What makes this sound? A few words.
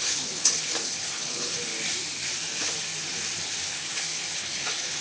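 frying food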